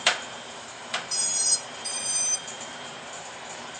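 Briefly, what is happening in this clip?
Small FPV quadcopter (Makerfire Armor 85 HD) powering up as its battery is plugged in.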